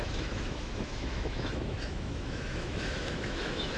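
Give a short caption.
Wind buffeting the microphone over the steady rush of surf.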